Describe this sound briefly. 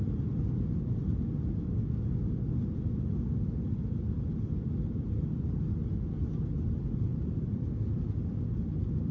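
Steady low rumble heard from inside the cabin of a Boeing 737-800 taxiing: its CFM56-7B jet engines running at low power and the airliner rolling along the taxiway.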